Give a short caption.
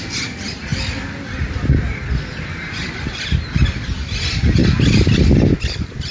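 A flock of birds squawking and chattering, with short calls overlapping throughout.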